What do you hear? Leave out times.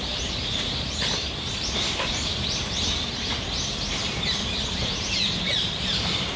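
Many small birds chirping in a dense, continuous chatter, over a low steady rumble of outdoor background noise.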